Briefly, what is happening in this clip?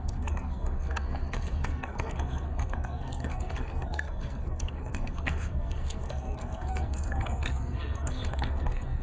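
Macaques chewing and biting soft, wet fruit close to the microphone: irregular small clicks and smacks throughout, over a steady low rumble.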